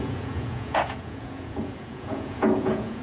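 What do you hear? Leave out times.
A screwdriver turning screws on an arc welder's sheet-metal case: irregular clicks and knocks of the tip on the screw heads and the panel, some with a short metallic ring.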